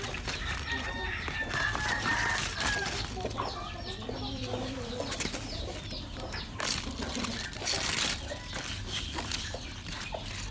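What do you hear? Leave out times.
Chickens clucking.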